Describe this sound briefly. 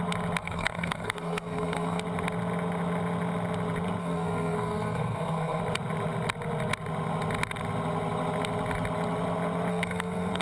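Honda CBR929RR sportbike's inline-four engine running hard on track, mixed with wind noise over the onboard camera.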